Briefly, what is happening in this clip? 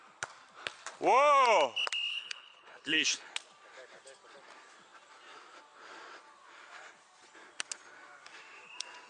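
Beach volleyball rally: several sharp slaps of hands and forearms on a volleyball.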